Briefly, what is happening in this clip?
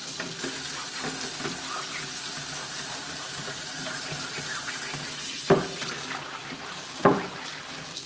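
Kitchen tap running into a sink, with water splashing over a plastic drawer organizer as it is rinsed and scrubbed by hand.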